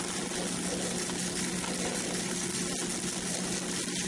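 Food sizzling and crackling as it scorches directly on a red-hot electric coil stove burner, a steady hiss with fine crackles throughout. A steady low hum sits beneath it.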